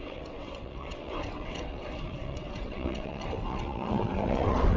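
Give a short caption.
Mountain bike rear freewheel hub ratcheting in fast clicks while coasting, over steady tyre rumble on a concrete road.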